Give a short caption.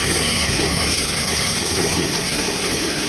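OS Max NSU Wankel .30-size glow-fuel rotary model engine with propeller, running on a test stand.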